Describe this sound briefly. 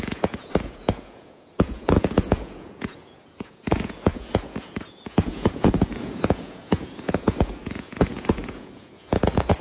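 Aerial fireworks firing shot after shot: launch thumps, bursts and crackling.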